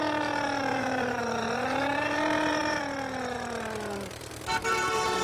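A person's voice drawing out long wavering tones that rise and fall slowly in pitch, breaking off a little after four seconds before a steadier, higher tone starts near the end.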